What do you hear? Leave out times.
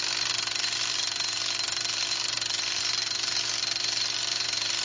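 50-joule petrol jackhammer hammering rapidly and steadily without a break, driving a steel micro-pile rod into firm ground.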